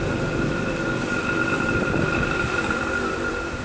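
Low, steady rumble of a motor vehicle, with a thin steady high whine over it and a couple of faint knocks.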